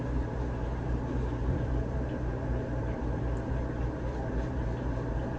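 Steady low hum with an even background noise, unchanging throughout.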